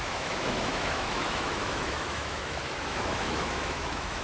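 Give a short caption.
Small ocean waves breaking and washing up a sandy shore.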